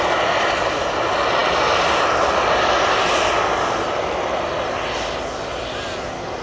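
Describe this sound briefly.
Boeing 767-300ER's General Electric CF6-80C2 turbofans running at taxi power as the airliner rolls past, a rushing jet whine.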